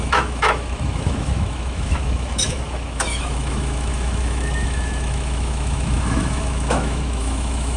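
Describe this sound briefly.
Diesel engine of a fork-equipped machine running steadily while it carries a stacked lumber pallet.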